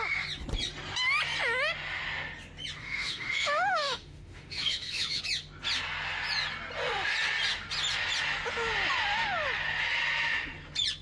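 Caged ringneck parakeets calling: short squawks that rise and fall in pitch, repeated several times, then a longer stretch of harsh, raspy screeching from about five and a half seconds in.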